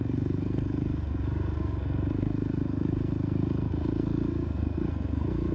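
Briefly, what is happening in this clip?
Motocross dirt bike engine running under throttle as it is ridden round the track, its pitch rising and falling several times.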